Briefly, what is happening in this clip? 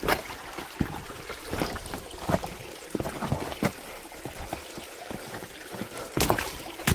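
Footsteps pushing through bush undergrowth.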